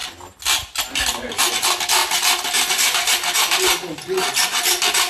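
Rapid, continuous rasping scrape of metal being worked at a lead-acid battery's terminal post.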